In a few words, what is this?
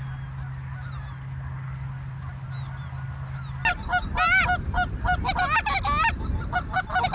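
goose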